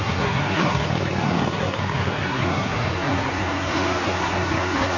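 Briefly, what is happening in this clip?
Steady interstate highway traffic: a continuous wash of tyre and engine noise from vehicles passing below, with a low engine drone running underneath.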